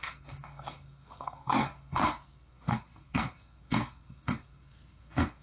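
A banana being peeled by hand over a plastic tub: a series of about seven short, crisp clicks and rustles, roughly every half second, starting about one and a half seconds in.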